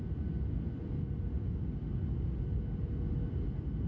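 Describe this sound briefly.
Steady cabin noise of a Boeing 737 descending on approach, heard from a seat beside the wing and engine: a deep, even rumble of the engines and rushing air, with faint steady whining tones over it.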